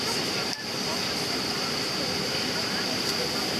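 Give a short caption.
Steady jet engine noise with a high whine, from a taxiing Boeing 747 freighter's four turbofans, mixed with indistinct voices.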